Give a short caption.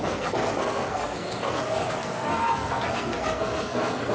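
A Doberman and a German Shepherd play-fighting, panting hard.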